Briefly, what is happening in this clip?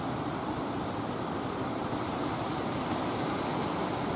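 Steady drone of fishing boat engines running under the continuous wash of breaking surf.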